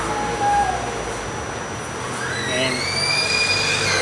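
A steady low background hum with no distinct event, then a man's voice drawing out the word "and" near the end.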